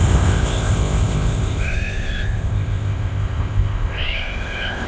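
Young kittens mewing: two short, high-pitched mews, one about two seconds in and another near the end, over a steady low rumble.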